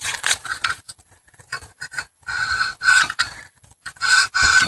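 Fine sharpening stone of a Wicked Edge guided knife sharpener scraping along a thin steel fillet-knife edge in several short strokes, with a few clicks before them. These are light test swipes over a marker-coated bevel to find the edge's sharpening angle.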